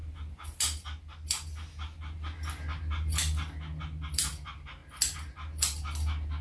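Grooming scissors snipping the hair between a Yorkshire Terrier's paw pads, a sharp snip roughly once a second, about ten in all. Under them, the small dog's quick, soft panting.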